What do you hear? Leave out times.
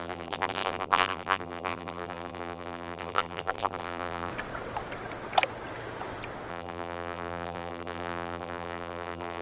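Plastic gold pan dipped and swirled in a shallow pool: water sloshing and splashing.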